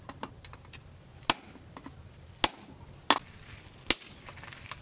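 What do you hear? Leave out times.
Hand hammer striking red-hot steel on a post anvil.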